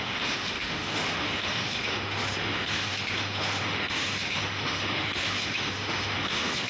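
Automated condom packaging machinery running: rapid, irregular clicking and clattering, several clicks a second, over a steady low hum.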